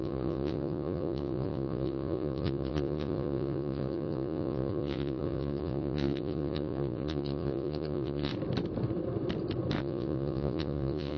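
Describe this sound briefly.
Riding noise picked up by a camera mounted on a racing bicycle: a steady hum of tyres on asphalt mixed with wind, and frequent small clicks and rattles.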